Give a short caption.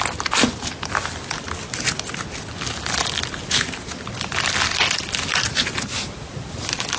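Slime being kneaded and squeezed by hand: sticky squelches with many small pops and crackles.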